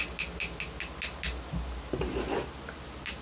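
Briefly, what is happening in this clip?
Paintbrush rapped repeatedly against a metal palette knife to spatter acrylic paint.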